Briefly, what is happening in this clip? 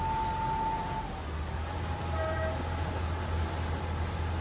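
Engine of a Chao Phraya express river boat running under way, a steady low drone that shifts in pitch a few times.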